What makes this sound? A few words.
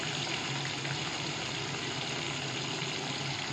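frying fish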